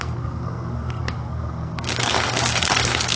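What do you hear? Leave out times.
Plastic wrapper of a Fig Newtons cookie package crinkling in bursts as it is handled and turned in the hands.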